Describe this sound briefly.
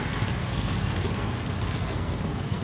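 O gauge model freight cars rolling past on the track.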